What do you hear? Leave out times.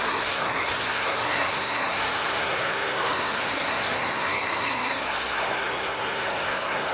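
Passenger train coaches rolling along the platform, steel wheels squealing on the rails with steady high-pitched squeals.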